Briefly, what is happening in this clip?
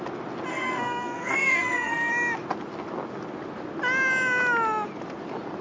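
A hungry stray cat meowing loudly.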